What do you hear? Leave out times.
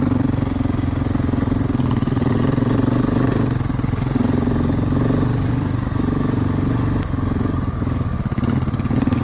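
Single-cylinder dual-sport motorcycle engine running at a fairly steady pace, its note shifting only slightly.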